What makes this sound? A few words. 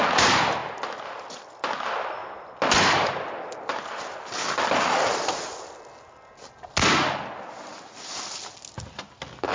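rifle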